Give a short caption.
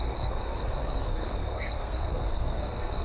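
Forest ambience.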